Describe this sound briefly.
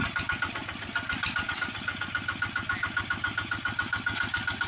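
Two-wheel walking tractor's single-cylinder diesel engine chugging in a steady, rapid beat while it drags a loaded trailer through deep mud.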